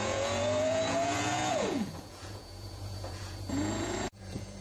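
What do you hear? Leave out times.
Tefal Pain Doré bread maker's kneading motor spinning up.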